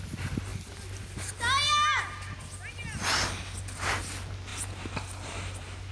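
A child's distant high-pitched call, rising and falling, about two seconds in, with a shorter call a second later. Faint scattered thuds and a low steady hum lie underneath.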